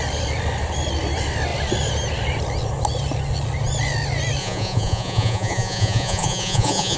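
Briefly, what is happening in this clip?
A flock of waders calling at once.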